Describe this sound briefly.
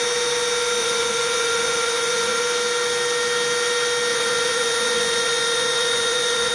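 Shapeoko 3 XXL CNC router's spindle motor running at speed with a steady whine while its small end mill cuts a profile through plywood, with a hiss of cutting and no change in pitch.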